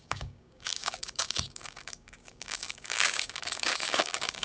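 Foil trading-card pack torn open and crinkled by hand, the crackle loudest about three to four seconds in, after a couple of sharp clicks.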